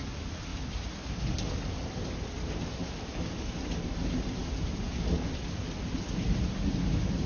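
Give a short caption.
Steady rain with rolling thunder.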